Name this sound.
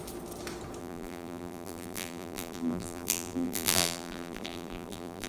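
kitchenware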